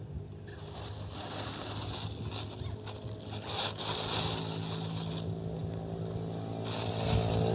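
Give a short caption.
Motor vehicles passing along a road.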